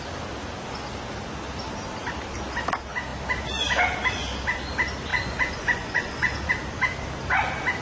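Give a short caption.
Pileated woodpecker calling.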